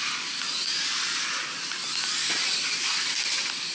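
Small electric drive motors of an Air Hogs Hyperactives remote-control stunt car running, a steady high whir.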